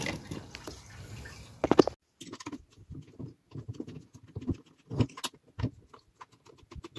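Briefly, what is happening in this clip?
Handling sounds of a small 3D-printed RC jet pump being taken apart on a wooden desk.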